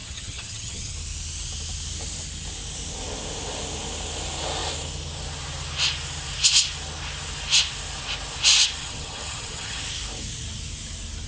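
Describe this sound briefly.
Gravity-feed airbrush spraying paint, a steady airy hiss that swells and eases as the trigger is worked.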